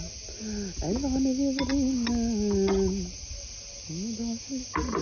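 Steady high-pitched drone of cicadas, with sharp clinks of ceramic crockery: two about one and a half seconds in and two louder ones about four and a half seconds in.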